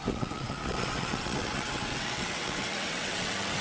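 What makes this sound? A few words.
freight train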